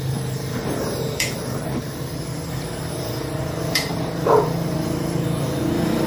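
Gas welding torch flame hissing steadily while an aluminum crankcase is welded with a filler rod, over a steady low hum. Two sharp clicks, about a second in and again about three and a half seconds in, and a short pitched sound just after the second one.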